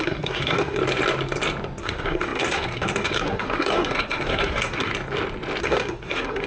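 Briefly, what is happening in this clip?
Damp raw shelled peanuts rattling and clicking against a stainless steel colander as a hand stirs them round, a rapid, irregular clatter.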